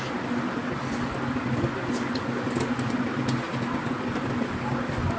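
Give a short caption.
Plastic needles of an artificial pine Christmas tree's branches rustling and crackling in short, irregular ticks as the branches are handled and fitted, over a steady low hum.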